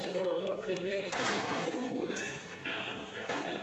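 A heavy body slamming onto a wrestling ring's canvas and boards after a dive off the top rope. A single loud crash about a second in rings on briefly in the hall.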